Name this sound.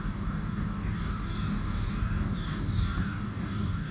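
birds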